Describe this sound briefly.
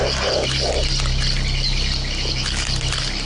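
A rainforest chorus of frogs and insects calling steadily.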